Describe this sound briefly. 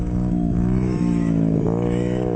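Small 50cc two-stroke motocross bike engines racing round a dirt track, their pitch rising and falling again and again with the throttle.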